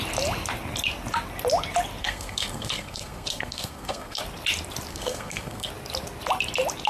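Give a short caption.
Water dripping and splashing from the cups of a homemade garden water wheel into a plastic trough of water below.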